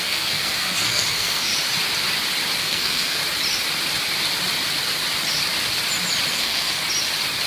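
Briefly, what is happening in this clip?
Steady, even background hiss with a few faint, short high chirps scattered through it.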